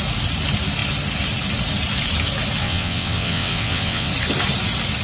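Breaded fish pieces frying in hot oil in a stainless steel pan: a steady sizzle, with a steady low rumble underneath.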